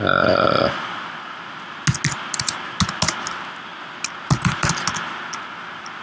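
Computer keyboard keys clicking in short runs as commands are typed, beginning about one and a half seconds in. Before the typing there is a brief hum near the start.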